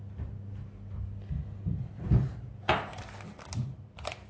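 Kitchen handling noises: a few soft knocks, then a sharp clack about three seconds in as a drinking glass is set down on a granite countertop, followed by two lighter ticks.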